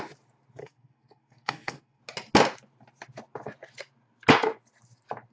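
Scissors cutting the seal of a Dominion hockey card box, then the box being handled. A string of sharp snips, clicks and crinkles, with the loudest snaps about two and a half and four and a half seconds in.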